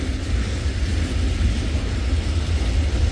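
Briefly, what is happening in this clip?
A long freight train of flat wagons and open-top gondola wagons rolling past, its wheels running on the rails in a steady rumble.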